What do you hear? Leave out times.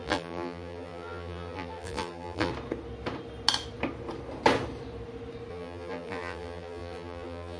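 A spoon beating thick batter in a steel bowl.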